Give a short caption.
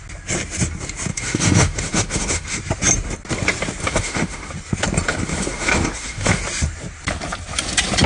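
Gear being handled and stowed: irregular light metal clinks and jangles of carabiners and clips, mixed with the rustle of nylon bags and pouches.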